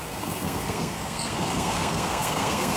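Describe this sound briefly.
WDP-4D diesel-electric locomotive (EMD two-stroke diesel) approaching with its horn sounding four blasts over the low drone of its engine.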